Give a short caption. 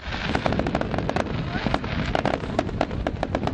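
Fireworks display going off.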